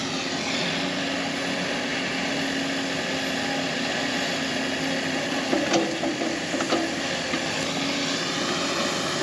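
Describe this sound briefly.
Hyundai HX330L excavator's diesel engine running steadily under load while the machine digs into a dirt pile, with a few brief knocks along the way.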